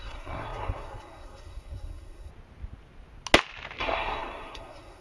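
Two shots from a Colt 1911 Commander .45 ACP pistol, about three and a half seconds apart, the second much louder, each followed by a trailing echo. The rounds are handloads with homemade primers remade from spent ones, and these ones fire.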